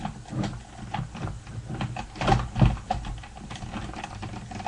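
Hard plastic parts of a Transformers Energon Omega Supreme toy clicking and knocking together as its two halves are worked into place by hand. The clicks come at an irregular pace, loudest a little past the middle.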